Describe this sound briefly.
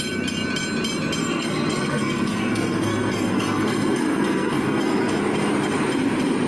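Railway level crossing bells ringing rapidly and steadily. A V/Line VLocity diesel railcar approaches.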